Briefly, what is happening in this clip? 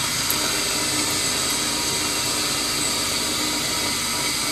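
A thin stream of tap water running steadily into a stainless steel kitchen sink, with a few sharp ticks.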